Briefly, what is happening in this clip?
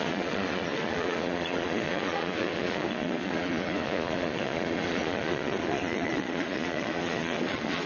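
BNSF mixed freight train of covered hoppers and boxcars rolling past close by, its steel wheels running on the rails in a steady, loud noise.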